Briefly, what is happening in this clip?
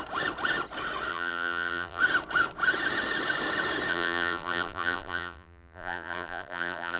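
An RC crawler's 55-turn brushed electric motor and geared drivetrain whining as it drives through mud, the pitch wavering up and down with the throttle.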